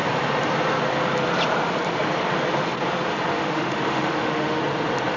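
A car driving, heard from inside the cabin: steady engine and tyre noise.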